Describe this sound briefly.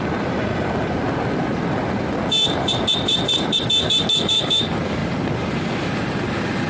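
Steady motorbike riding noise, engine and wind rushing on the microphone.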